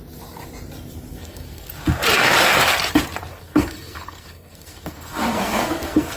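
Buckets of wet concrete being emptied into wooden beam formwork: a rush of sliding, sloshing concrete, then sharp knocks of a bucket against the timber, and a second, weaker pour near the end.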